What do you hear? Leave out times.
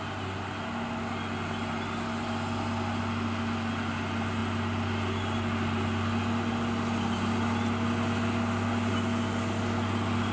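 Komatsu D58E bulldozer's diesel engine running steadily under load while it pushes and spreads soil.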